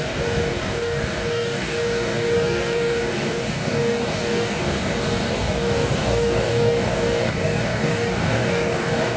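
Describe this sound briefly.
Steady drone of the USNS Burlington's shipboard machinery: a pulsing hum over rushing noise.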